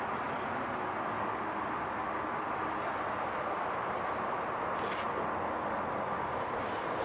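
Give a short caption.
Steady road traffic noise, an even roar of passing vehicles, with a couple of brief faint ticks.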